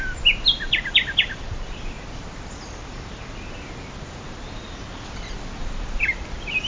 Hato Corozal, Casanare, Colombia - Màs aves